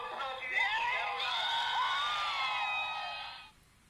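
A crowd of people shouting and cheering, many voices at once, heard through a television's speaker; it cuts off suddenly near the end.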